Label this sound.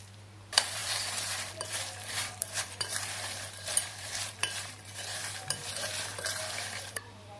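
spoon stirring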